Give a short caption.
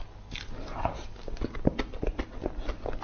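Close-miked chewing and wet mouth clicks of someone eating soft cream mousse cake topped with chocolate cookie crumbs, with a few louder clusters of smacks.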